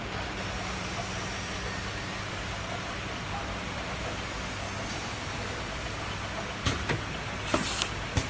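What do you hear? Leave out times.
CX-DTJ automatic bottle labeling machine running, a steady motor and conveyor hum.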